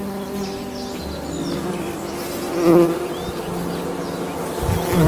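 Bees buzzing: several droning tones that shift in pitch now and then, with one buzz swelling louder briefly about halfway through.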